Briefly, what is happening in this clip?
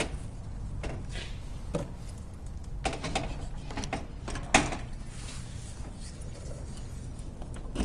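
Aluminum radiator being worked into place against the radiator support: irregular knocks and clunks as it is handled and seated, over a steady low hum.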